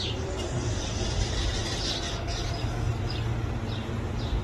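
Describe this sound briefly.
Small birds chirping repeatedly, short high chirps scattered throughout, over a steady low hum.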